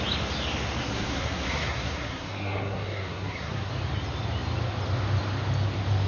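Outdoor garden ambience: a few faint bird chirps over a steady low rumble that grows louder toward the end.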